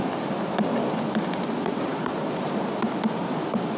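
A stylus tapping on an iPad's glass screen while writing by hand: about a dozen light, irregular clicks over a faint steady hiss.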